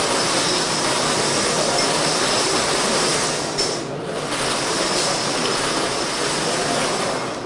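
Steady background hiss, with a brief dip about three and a half seconds in.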